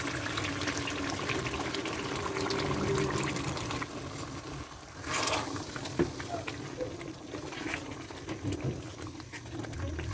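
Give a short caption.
Chicken curry gravy sizzling and bubbling in a large karahi as it is stirred with a wooden spoon.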